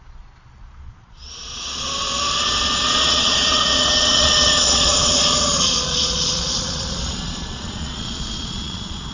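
Yak-130 model jet's engine whining at high power, coming in suddenly about one and a half seconds in. Its pitch drops slightly about halfway, and it fades as the jet moves away.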